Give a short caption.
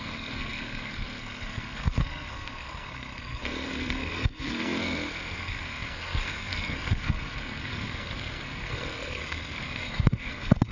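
Enduro dirt bike engine pulling hard and revving up and down as the rider shifts and works the throttle, heard from an on-board camera, with a few sharp knocks from the bike over bumps.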